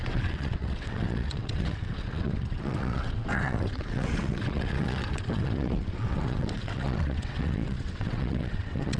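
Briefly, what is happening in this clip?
Mountain bike descending a dirt forest trail: steady wind rumble on the camera's microphone and tyre noise, with frequent sharp clicks and knocks from the bike rattling over bumps.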